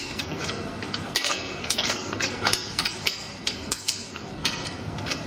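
Adjustable wrench tightening a bolt on a traffic-light mounting bracket: irregular metallic clicks and clinks of the wrench on the bolt and bracket.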